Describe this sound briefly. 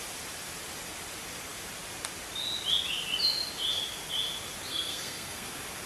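Wild songbirds singing in woodland.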